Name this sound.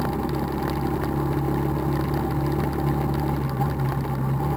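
motorbike engine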